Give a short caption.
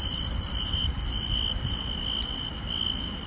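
Crickets and other grass insects calling at night: one chirps in a steady, even pulse, while higher chirring from others fades in and out.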